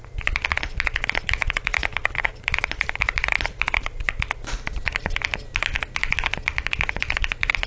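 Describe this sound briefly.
Steady fast typing on a Luminkey LK65 mechanical keyboard with lubed and filmed Gateron Sylva linear switches, PBT Cherry-profile keycaps and lubed Gateron stabilizers, a continuous run of key clacks.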